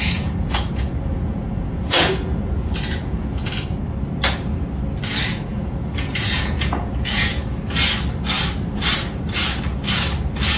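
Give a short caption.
Hands working on a mountain bike in a repair stand to take off the rear wheel.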